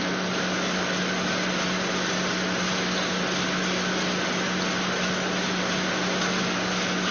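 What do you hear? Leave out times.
Plastic film production line running: a loud, steady machine noise with a constant low hum.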